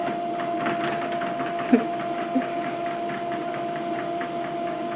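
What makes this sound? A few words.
machine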